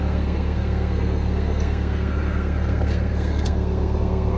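Large tractor's diesel engine running steadily at idle, with a few light clicks and one sharper click near the end.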